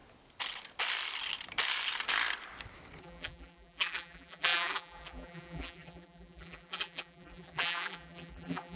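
Cordless ratchet with a 15 mm socket running in several short bursts, driving down the nuts that bolt a trailer jack to its coupler.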